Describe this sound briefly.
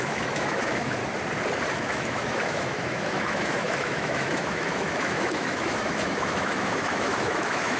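Creek water running steadily over rocks, with a few faint clicks scattered through it.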